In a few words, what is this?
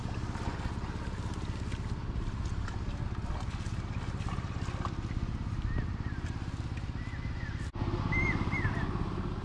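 engine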